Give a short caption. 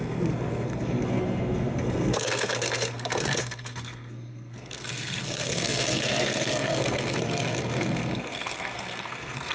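Drink dispenser tap pouring berry agua fresca into a paper cup: a running, splashing stream of liquid.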